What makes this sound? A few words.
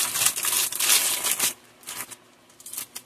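plastic bag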